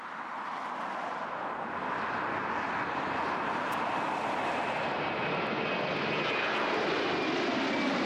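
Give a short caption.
Airbus A330 twin-jet airliner climbing out at takeoff thrust.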